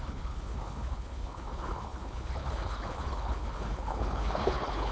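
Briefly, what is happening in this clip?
Wind rumbling steadily on the microphone at the water's edge.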